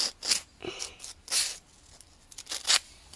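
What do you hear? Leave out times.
Sandpaper rubbed by hand over the edges of a new minibike centrifugal clutch's shoe linings, breaking their sharp edges before the clutch is refitted. It comes as about eight faint, short scratchy strokes at irregular intervals.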